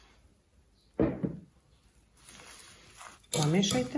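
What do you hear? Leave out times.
A metal spoon stirring wet grated zucchini in a glass bowl.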